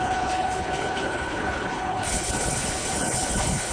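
Automated factory machinery running: a steady mechanical noise with a constant high hum, turning brighter about two seconds in.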